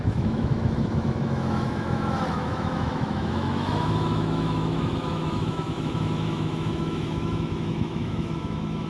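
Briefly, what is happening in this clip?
Kubota compact tractor's diesel engine running under load while pulling a disc harrow through the soil.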